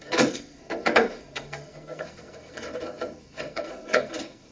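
Metal retaining clips on a canopy light fixture's lens frame being worked loose by hand, giving several irregular metallic clicks and short scrapes.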